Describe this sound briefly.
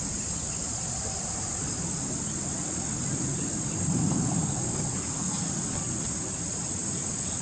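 Steady high-pitched chorus of insects, with a faint low rumble that swells and fades now and then.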